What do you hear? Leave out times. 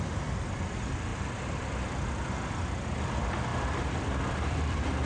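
Road traffic passing close by over a steady low diesel engine drone.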